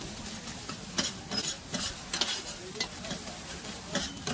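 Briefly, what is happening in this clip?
Stir-frying in a wok over high heat: steady sizzling, with a metal utensil scraping the wok and knocking against it in frequent sharp, irregular clanks.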